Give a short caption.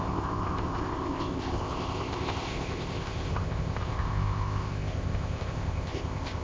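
Vehicle engine and road noise heard from inside the cabin while driving slowly through town traffic, a steady low rumble.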